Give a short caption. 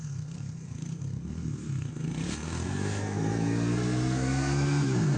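Small dirt bike engine revving as it approaches, growing steadily louder.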